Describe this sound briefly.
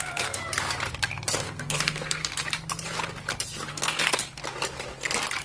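Mussels in their shells clattering against a cooking pan as they are stirred: a dense run of sharp clicks and clinks.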